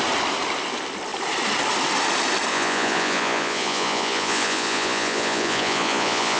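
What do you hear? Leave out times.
Sea surf breaking and washing over a pebble shingle beach.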